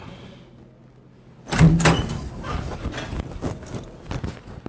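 A wooden door bangs open about two seconds in, followed by a run of sharp knocks and clicks.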